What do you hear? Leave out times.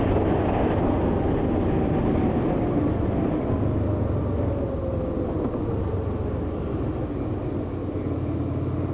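Honda VFR800's V4 engine under way on the road.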